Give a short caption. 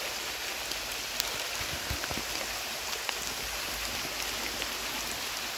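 A small rain-swollen stream rushing fast over stones.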